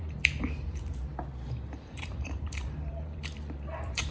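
Close-miked mukbang eating sounds: chewing of saucy chicken adobo, with a string of sharp, irregular wet mouth clicks and smacks. A steady low hum runs underneath.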